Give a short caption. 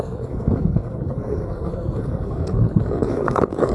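Onewheel's tyre rolling over a dirt trail in the woods: a steady rough rumble, with scattered sharp crackles of twigs and leaves crunching under the wheel.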